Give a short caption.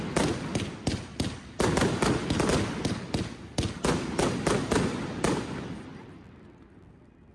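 A 60-shot, 30 mm consumer firework compound cake (Röder/Gaoo Hammer SL60-03) firing rapid strings of shots with loud salute bangs.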